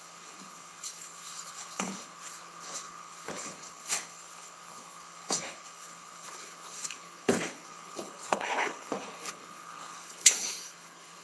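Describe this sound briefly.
Homemade pneumatic press being cycled with its hand-lever air valve: sharp clunks as the air cylinder drives the pressing plate and the valve snaps over, and short hisses of compressed air venting. A steady hum runs underneath.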